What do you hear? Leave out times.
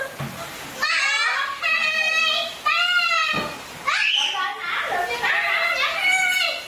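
Young children's voices shouting and squealing excitedly in play, high-pitched calls that rise and fall in runs with short pauses between.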